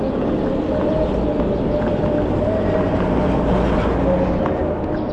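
Electric scooter riding noise: a steady low rumble of wind on the microphone and tyres rolling over pavement, with a faint steady hum.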